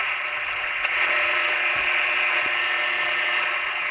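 Pocket radio's small speaker giving out steady static hiss between stations as its thumbwheel dial is turned, with a few faint clicks.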